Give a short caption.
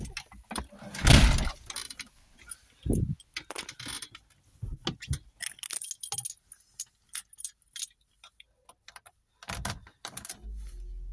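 Keys jangling with clicks and knocks of handling in the car.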